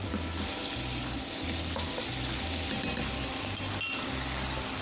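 Sliced red onions sizzling in a pan of olive oil, vinegar and sugar, the finished Sicilian sweet-and-sour onion base (cipollata), as they are stirred. A few sharp clicks of the utensil against the pan about two, three and four seconds in.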